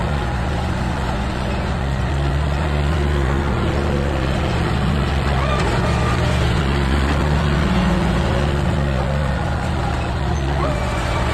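John Deere 5310 tractor's three-cylinder diesel engine running steadily under load as it hauls a heavily loaded trolley through deep mud, its note rising and easing slightly.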